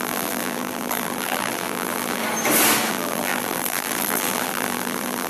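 Factory machinery running with a steady hum, with several short hisses of air breaking through.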